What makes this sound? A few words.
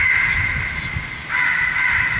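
bird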